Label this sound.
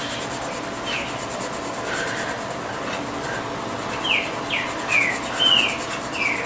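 pencil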